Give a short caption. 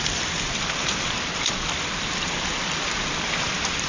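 Shallow river running over stones: a steady hiss of moving water.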